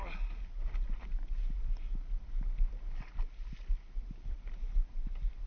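Boat-deck ambience at sea: a steady low rumble with water washing against the hull and scattered light knocks and clicks.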